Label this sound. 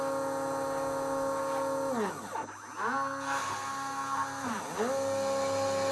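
CNC router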